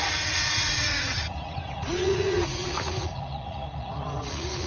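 Small electric gear motors of a radio-controlled toy excavator whirring in three stop-start bursts as its arm and bucket move, lifting a toy truck.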